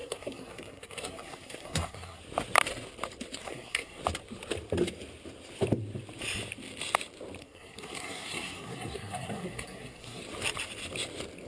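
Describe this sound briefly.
Gillnet being hauled and picked over the side of a boat: irregular knocks and clatter over a steady wash of water noise, muffled by a waterproof camera case.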